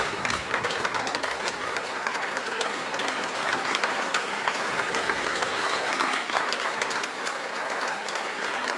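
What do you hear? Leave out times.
Theatre audience applauding, many hands clapping in a dense, steady stream.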